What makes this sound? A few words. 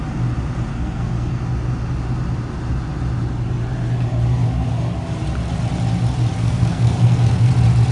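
car engine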